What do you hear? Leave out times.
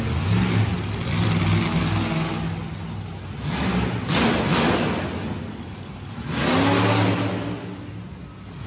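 Off-road racing engines revving hard in repeated surges, the pitch climbing and dropping as they accelerate and back off.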